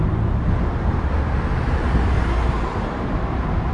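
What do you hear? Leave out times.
City street traffic: a steady low rumble with cars swelling past now and then.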